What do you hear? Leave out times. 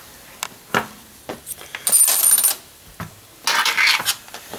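Small steel shims clinking against each other and on a workbench as they are picked through by hand: a scatter of light metallic clicks.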